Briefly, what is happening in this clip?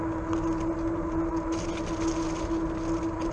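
RadRover fat-tire e-bike cruising at steady speed on a paved trail: a constant droning whine from its rear hub motor and fat tyres rolling on the asphalt.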